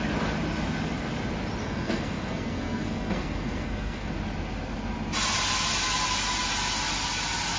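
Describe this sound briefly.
TEP70BS diesel locomotive running past on its way into the station.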